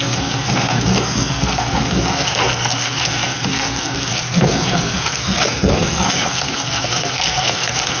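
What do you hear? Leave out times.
Butter and flour roux sizzling gently in a small saucepan over low heat, with a silicone spatula scraping and tapping against the pan as it is stirred continuously.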